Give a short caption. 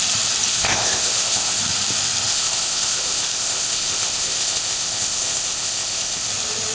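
Ground ginger-garlic and chili paste frying in hot oil with fried onions in a kadai.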